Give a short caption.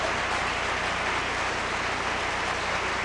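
Concert audience applauding: sustained, even clapping from a full hall, with no break.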